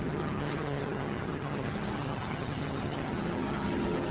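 A procession of motor scooters riding past one by one, their small engines running as each goes by; the sound swells as the nearest scooter passes close about four seconds in.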